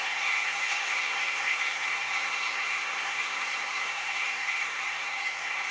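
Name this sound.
CNC lathe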